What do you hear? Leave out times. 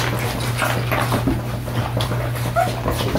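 Five-week-old puppies nursing from their mother dog: soft scattered clicks and shuffling.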